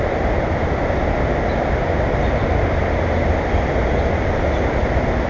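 Steady low outdoor background rumble with no distinct events.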